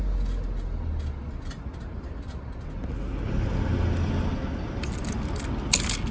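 Steady low rumble of background noise, with one sharp click a little after five and a half seconds in.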